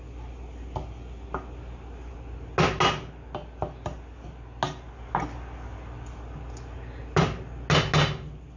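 Wooden spoon knocking against the side of a stainless steel pot while stirring a thick simmering sauce: a scattered series of sharp knocks, some in quick pairs.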